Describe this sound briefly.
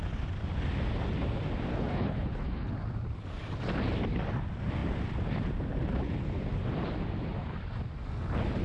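Wind buffeting the microphone of an action camera on a skier going down a piste, a steady low rumble.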